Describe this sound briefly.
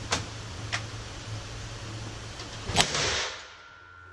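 Handgun shots echoing in an indoor shooting range: a few sharp cracks.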